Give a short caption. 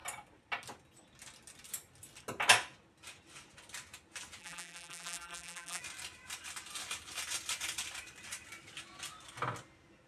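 Kitchen handling noise: scattered clicks and knocks of utensils and containers.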